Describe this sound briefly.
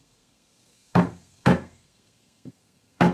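Hammer blows on a wooden block, driving a rear grease seal into a boat trailer wheel hub.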